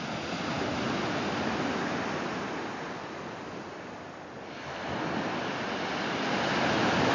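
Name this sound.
ocean waves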